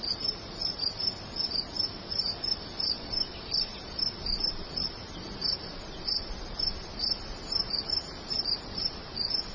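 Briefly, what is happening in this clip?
Crickets chirping quietly.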